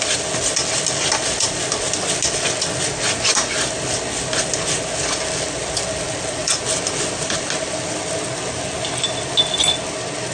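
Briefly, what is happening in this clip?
Minced garlic and dried chili sizzling in oil in a nonstick frying pan, stirred with a slotted spatula that scrapes and taps the pan in quick, irregular strokes. It is the garlic being fried into a garlic sauce.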